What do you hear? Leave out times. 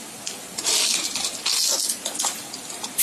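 Small metal beads clicking and rattling against a clear plastic box and a thin wire as they are picked out and threaded: irregular light clicks and short scrapes.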